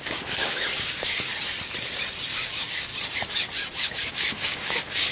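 Carbon fishing pole being shipped out, its sections rubbing and hissing in quick, even strokes, about three a second, as it is fed forward hand over hand.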